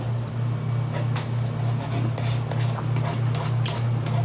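Broth being drunk from a paper Cup Noodles cup: faint gulps and small clicks of the cup against the mouth, over a steady low hum that pulses softly.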